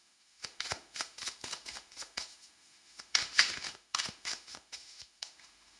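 A tarot deck being shuffled by hand: cards slipping and tapping against one another in quick, irregular strokes, loudest a little past halfway.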